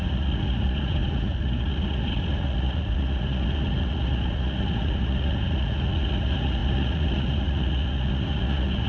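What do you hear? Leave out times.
Motorcycle engine running at a steady cruise, under heavy wind and road noise. The pitch holds steady throughout.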